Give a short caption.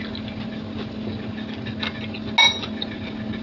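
A metal fork clicks and scrapes against a ceramic noodle bowl in small scattered taps.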